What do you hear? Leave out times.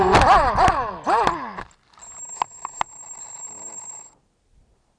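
Quadcopter's electric motors and propellers whining, heard through its onboard camera, the pitch rising and falling as the throttle changes.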